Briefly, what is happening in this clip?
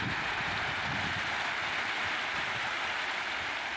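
Hundreds of catfish thrashing and splashing at the surface of a crowded pond in a feeding frenzy as feed is scattered onto them: a steady, rain-like hiss of countless small splashes.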